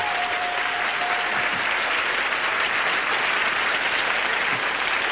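Studio audience applauding steadily for a correctly guessed password, with a thin steady tone under the clapping for the first two seconds or so.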